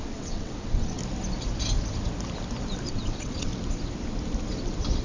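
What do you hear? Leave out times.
Sea water lapping and splashing along the shore, over a steady low rumble that surges now and then.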